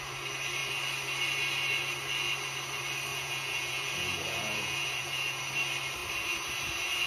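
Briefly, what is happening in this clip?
Electric stand mixer's motor running steadily with a whine, driving its meat-grinder attachment to push venison sausage meat through the stuffing tube.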